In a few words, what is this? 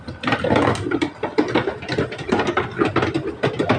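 garbage handling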